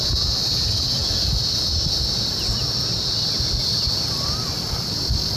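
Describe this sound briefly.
Steady high-pitched chirring of insects such as crickets.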